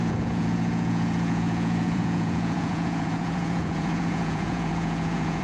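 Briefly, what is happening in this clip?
Inboard car engine of a wooden jukung river boat running under way with a steady drone.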